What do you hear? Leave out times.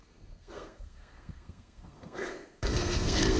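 Dirt bike engine on a trail ride.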